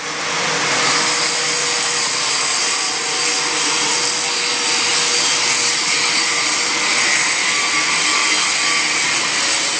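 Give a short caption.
Steady machine whirr with a constant hum, like a running fan.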